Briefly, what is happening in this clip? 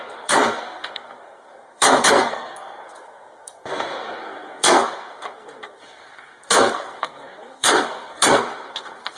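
Glock 17 9mm pistol firing about a dozen shots at uneven spacing, some in quick pairs, each sharp report with a short echo.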